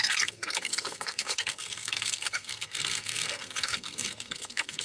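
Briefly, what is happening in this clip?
Snap-off craft knife cutting and tearing through a foam terrain tile, a rapid, irregular scratchy crackling as the blade works out chasm slits.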